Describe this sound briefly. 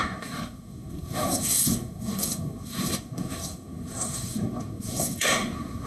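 Spatula and steel spoon scraping and clinking against a griddle as ghee is spread over a cooking paratha.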